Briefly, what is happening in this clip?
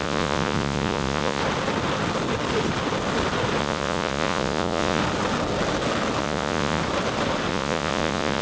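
Brushless outrunner motor driving an 8-inch propeller on an RC plane in flight, a steady loud drone heard through the onboard camera's microphone with heavy wind rush over it.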